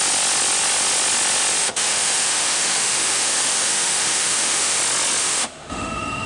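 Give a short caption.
Helicopter door-mounted minigun firing long sustained bursts, its very high rate of fire blurring into one continuous buzz.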